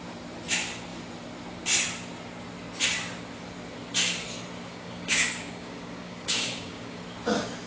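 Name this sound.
breathing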